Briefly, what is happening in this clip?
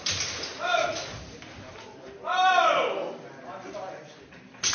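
Longsword blades striking each other in a fencing exchange.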